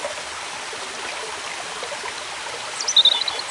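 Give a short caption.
Mountain stream rushing steadily over rocks.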